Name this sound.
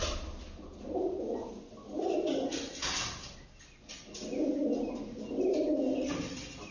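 pigeon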